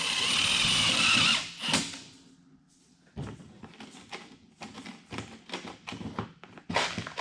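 Cordless drill/driver running a sheet-metal screw into a galvanized duct elbow, a loud whine for about a second and a half. It is followed by a sharp click and a series of small clicks and knocks as screws and parts are handled, with another loud burst near the end.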